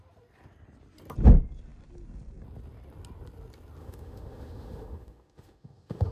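A wood fire burning in an open metal fire box, with scattered crackles. A heavy thump comes about one and a half seconds in, and two sharper thumps come near the end.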